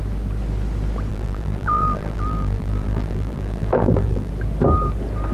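A short high whistle-like call, a rising note followed by one or two shorter notes, repeating about every three seconds, with two sharp knocks about three and a half and four and a half seconds in.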